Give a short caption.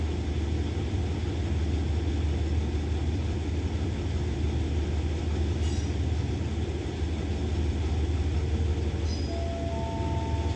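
Diesel locomotive idling close by with a steady low engine rumble.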